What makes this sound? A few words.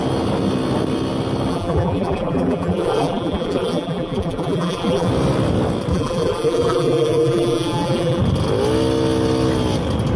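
motorbike engine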